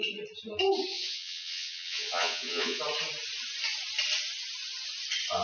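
Chili sambal sizzling as it hits a hot wok on a gas burner. The frying hiss starts about half a second in and carries on steadily.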